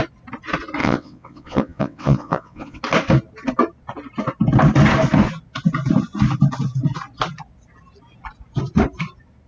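Handling noise of a plastic mini football helmet and its cardboard box: a string of short knocks and rustles, with a longer cardboard scrape about four and a half seconds in as the box is closed.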